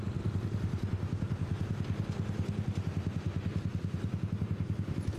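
Motorbike engine running while riding, a low throbbing note with a rapid even pulse that shifts in pitch near the end.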